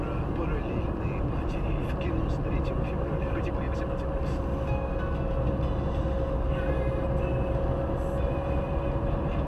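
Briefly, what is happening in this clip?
Steady road and engine rumble heard from inside a moving car's cabin.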